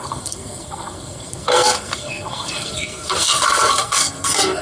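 Metal ladle clinking and scraping against a round iron curry pan and stainless-steel bowls as curry is ladled out. There is one loud clink a little under two seconds in, then a run of clinks in the second half.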